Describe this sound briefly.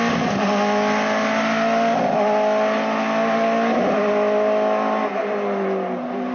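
Hill-climb race cars accelerating hard uphill one after another, engines revving up through the gears with a drop in pitch at each shift, and tyres squealing through the bends.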